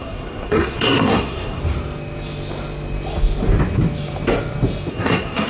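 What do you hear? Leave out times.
A metal spoon clinks against an enamel pot, first in separate knocks.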